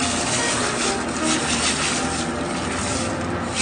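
Dry short-grain rice poured in a stream from a bowl into a paella pan of boiling vegetable stock, a continuous grainy hiss of grains hitting the liquid, swelling briefly near the end.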